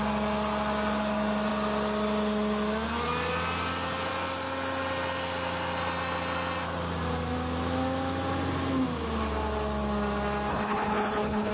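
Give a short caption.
Sullair 900H portable air compressor running and building pressure.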